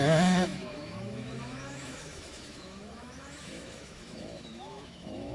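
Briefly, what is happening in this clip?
Two-stroke 65 cc motocross bike engine revving.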